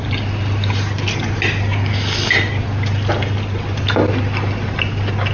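Metal forks clicking and scraping against a stone serving platter while eating: a few scattered sharp clicks and a brief scrape about two seconds in, over a low steady hum.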